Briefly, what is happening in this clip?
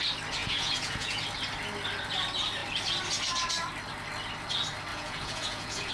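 Background ambience of small birds chirping and faint voices.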